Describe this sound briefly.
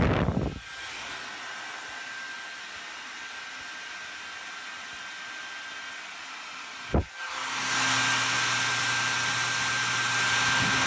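Panasonic hair dryer running, its motor giving a steady high whine over the rush of air.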